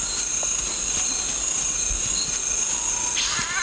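Tropical forest ambience: a steady high insect drone, joined near the end by wavering, warbling animal calls.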